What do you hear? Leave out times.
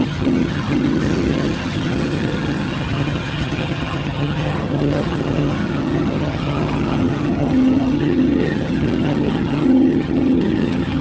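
Dirt bike engine running under load, revving up and down with the throttle as it rides a twisting trail.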